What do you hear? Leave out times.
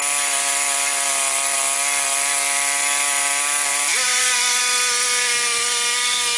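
Woodland Mills HM122 bandsaw mill's gas engine running steadily with the band blade sawing a spruce log.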